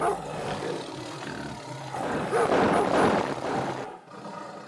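An animal roaring, loudest about three seconds in and fading near the end.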